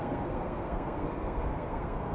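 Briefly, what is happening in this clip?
Steady wash of ocean waves around the pier.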